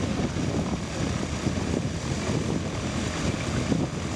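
Antonov An-2's nine-cylinder radial engine running with the propeller turning while the biplane stands on the ground; a loud, steady, rumbling drone.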